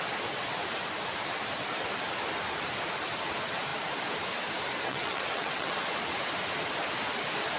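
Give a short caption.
Heavy rain on a corrugated roof, a loud, steady, dense hiss.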